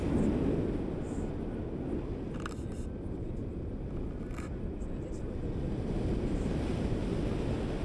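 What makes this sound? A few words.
wind noise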